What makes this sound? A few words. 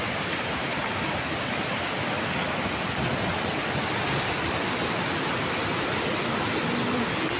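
waterfall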